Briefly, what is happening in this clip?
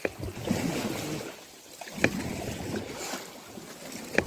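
Rowboat being rowed across a lake.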